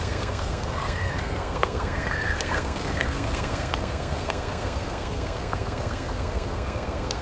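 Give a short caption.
Nature ambience of softly trickling, lapping water with many small drips and splashes, and a few brief bird calls scattered through it.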